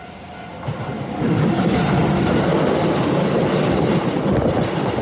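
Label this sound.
train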